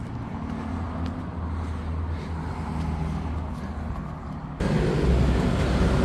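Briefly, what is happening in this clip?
Road traffic: a motor vehicle's engine running close by and growing gradually louder.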